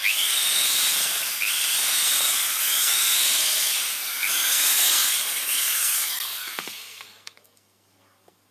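Corded electric drill boring deeper into a wooden plank: it starts about half a second in, and its motor whine rises and dips about five times as the trigger is squeezed and the bit bites into the wood, then winds down and stops.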